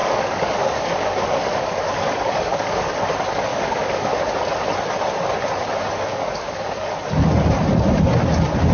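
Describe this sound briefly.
Steady rain falling during a thunderstorm.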